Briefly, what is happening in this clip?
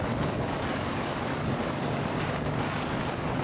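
Wind noise rushing over the microphone of a moving vehicle driving along a road.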